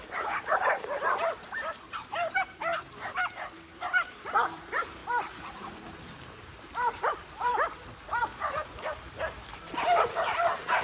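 A pack of dogs barking and yipping, many short barks overlapping, with a brief lull about halfway through.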